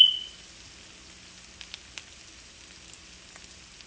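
Diced potatoes and onion sizzling gently in oil in a frying pan, with a few small crackles. A fraction of a second in, a single short high ping, the loudest sound, dies away quickly.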